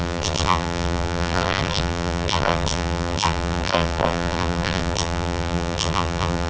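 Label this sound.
keyboard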